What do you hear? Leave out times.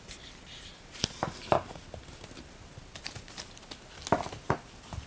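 Japanese Spitz puppy gnawing at the wire bars of its pen: faint, scattered clicks and rattles of teeth on metal wire, in two short flurries.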